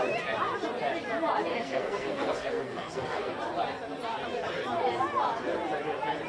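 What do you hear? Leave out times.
Several overlapping voices calling out and chattering across a football pitch, with no single voice close enough to make out words.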